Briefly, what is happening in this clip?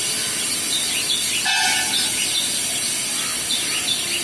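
Outdoor ambience: a steady high hiss.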